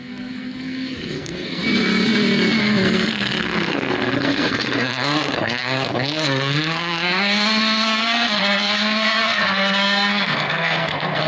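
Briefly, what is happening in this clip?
Toyota Yaris WRC rally car's turbocharged 1.6-litre four-cylinder engine at full throttle. The pitch climbs through each gear and drops sharply at every shift as the car approaches and passes.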